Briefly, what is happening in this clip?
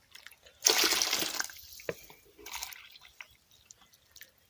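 Hot water poured from a half-litre plastic measuring container into a tub of dough ingredients.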